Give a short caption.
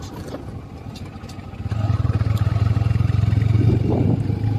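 Honda SP motorcycle running along the road, heard from the bike with wind rush on the microphone.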